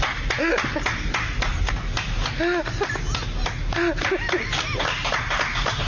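Hands clapping in a steady run, about four claps a second, with short rising-and-falling voice notes sounding over the claps.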